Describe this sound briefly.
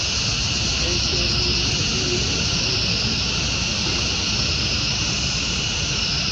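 Steady outdoor background noise.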